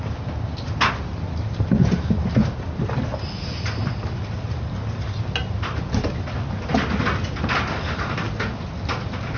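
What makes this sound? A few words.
cat paws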